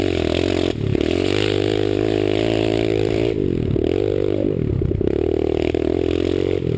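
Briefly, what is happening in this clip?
Pit bike engine being ridden hard on a dirt track, its pitch rising and falling over and over as the throttle is opened and eased off.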